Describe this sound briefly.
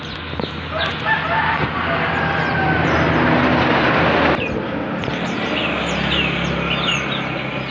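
Many caged birds chirping, with short high calls scattered throughout.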